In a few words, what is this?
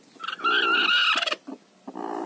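chicken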